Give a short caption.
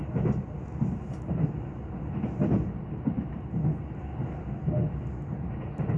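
Running noise heard inside the cabin of a Kintetsu 22600-series Ace electric train under way: a steady low rumble with repeated clacks of the wheels over rail joints.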